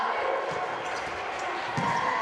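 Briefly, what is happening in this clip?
Futsal game sound in a large sports hall: a ball being kicked and bouncing on the court, with voices of players and spectators shouting throughout, all echoing in the hall.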